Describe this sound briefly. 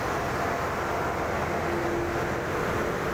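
Steady industrial machinery noise, an unbroken din with a faint steady hum in it.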